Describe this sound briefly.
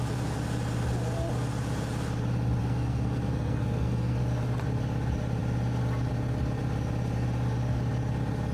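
A steady low machine drone, like an engine idling, holding one pitch throughout.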